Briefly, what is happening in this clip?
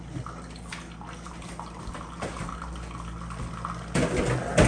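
Single-serve pod coffee maker brewing into a mug.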